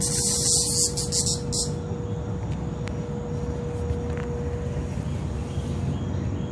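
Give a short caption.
Cicada buzzing.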